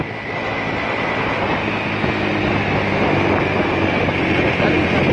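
Motorcycle engine running steadily as the bike is ridden, with wind rushing over the microphone.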